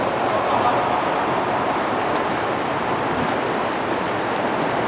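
Water splashing from swimmers' front-crawl strokes in a swimming pool, a steady wash of churning water.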